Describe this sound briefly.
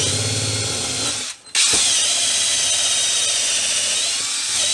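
Small clicks and knocks of hand work on duct fittings.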